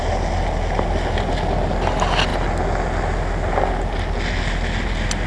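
Wind buffeting the camera microphone: a steady low rumble with an even hiss above it.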